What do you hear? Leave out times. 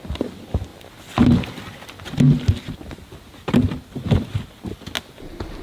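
Cut logs being dropped and stacked onto a log pile: a series of heavy wooden thuds and knocks.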